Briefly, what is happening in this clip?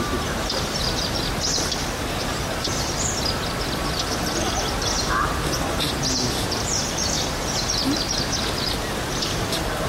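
Small birds chirping and twittering in quick high trills throughout, with a few short lower notes now and then, over a faint outdoor background hiss.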